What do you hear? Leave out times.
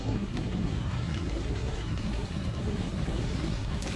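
Wind buffeting an action camera's microphone while a gravel bike rides fast over a loose gravel road, with the rumble and crackle of the tyres on the stones.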